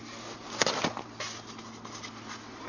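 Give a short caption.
Rustling and scuffing of a canvas bedroll being unstrapped and unrolled on leaf-littered ground.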